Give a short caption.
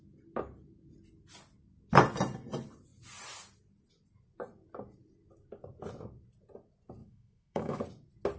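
Frozen chebureki being set down one by one in an oiled metal baking tray: scattered knocks and light taps.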